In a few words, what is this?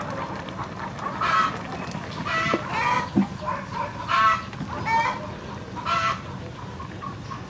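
chicken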